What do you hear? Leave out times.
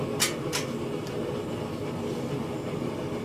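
Light hammer taps on metal over a steady mechanical hum.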